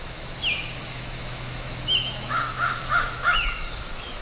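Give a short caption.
Outdoor ambience.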